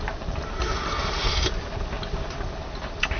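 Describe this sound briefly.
Spoon stirring in a frying pan on a portable gas stove, clinking irregularly against the pan, over a steady low hum.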